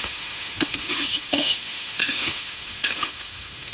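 Onion, garlic and ginger masala sizzling in oil in a kadai while a flat metal spatula stirs it, with four sharp scrapes and knocks of the spatula against the pan, the loudest about three seconds in.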